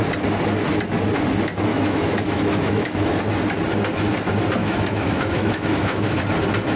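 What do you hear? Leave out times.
Oil expeller (screw press) running steadily under load, oil pouring from its press cage. It makes a constant mechanical clatter with rapid fine ticking over a low hum.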